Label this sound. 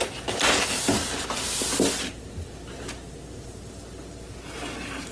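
clothing rustle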